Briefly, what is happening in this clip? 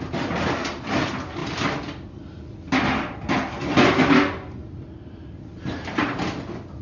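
Kitchen handling noise: irregular knocks, clatter and rustling of cookware and cupboards being moved, in three bursts after a quiet start.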